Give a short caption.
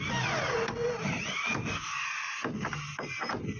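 Handheld electric drill boring into the wooden planking of a boat hull.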